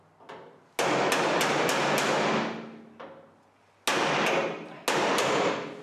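Hammer driving a cold chisel against the sheet-steel cabinet of a microwave oven to shear off the heads of tamper-proof security screws. There are four loud blows, each followed by about a second of metallic ringing, with a couple of light taps before the first.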